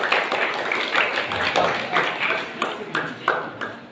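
Table tennis rally: the ball clicking sharply off the rackets and table, several quick strikes near the end, over spectators' voices chattering throughout.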